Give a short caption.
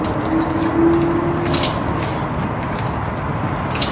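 Transmission fluid running steadily out of a cooler-line hose and splashing into a plastic bin as the transmission cooler is back-flushed with a pump.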